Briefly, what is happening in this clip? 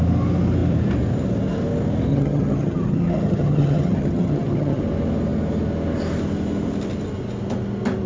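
City bus engine heard from inside the cabin, pulling away from a stop and accelerating.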